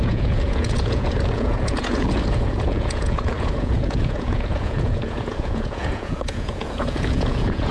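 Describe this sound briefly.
Wind buffeting the microphone of a camera carried on a mountain bike descending fast, with tyre noise and rapid rattling clicks from the bike over rough trail.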